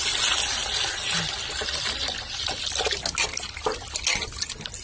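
Water pouring into a steel bowl of cut fish pieces, then hands swishing and splashing the pieces about in the water to rinse them.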